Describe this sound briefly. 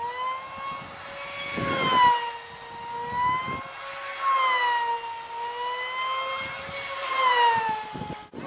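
Brushless electric motor and small 4.5x4.5 propeller of a foam-board RC pylon racer whining at high speed, its pitch swooping up and down as the plane passes and turns, with two short breaks.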